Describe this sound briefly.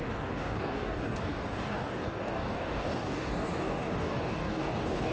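City street ambience.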